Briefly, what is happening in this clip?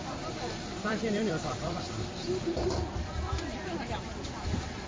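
Fried rice being stir-fried in a large steel wok with a metal ladle: a steady sizzle.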